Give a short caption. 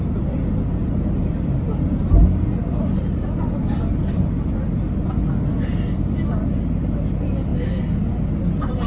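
Steady cabin noise inside an Airbus A320-family airliner on final approach, the engines and airflow making an even low rumble.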